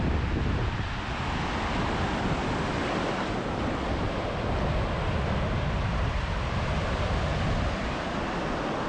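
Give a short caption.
Ocean surf washing on a beach, with steady wind buffeting the microphone and a heavy low rumble.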